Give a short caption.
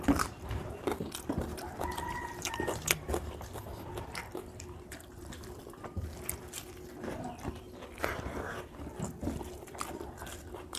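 Two people eating rice with shrimp curry by hand: chewing and mouth sounds, with fingers mixing rice on steel plates, in a continual run of small clicks.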